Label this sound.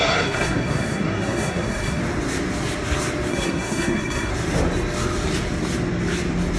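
dog claws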